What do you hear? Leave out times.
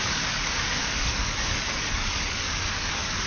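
Plaza fountain's many vertical water jets splashing steadily back into their stone basins, a constant even hiss.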